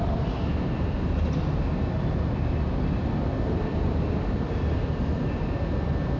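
Steady low rumble of background noise with a faint hiss above it, and no distinct events.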